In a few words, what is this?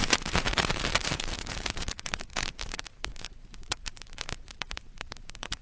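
crunching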